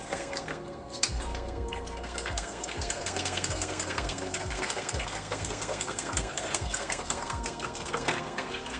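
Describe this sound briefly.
Blended june plum and ginger juice pouring and trickling through a metal mesh strainer into a plastic jug, with a spoon stirring the pulp in the strainer and clicking against the metal. A few louder knocks come through.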